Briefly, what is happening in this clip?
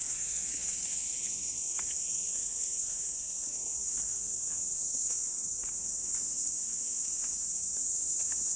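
A steady, high-pitched insect chorus that grows gradually louder.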